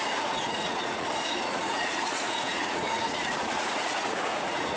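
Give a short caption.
Freight cars of a fast intermodal train passing close: a steady loud rush of steel wheels on rail, with thin squealing tones and irregular clicks over the rail.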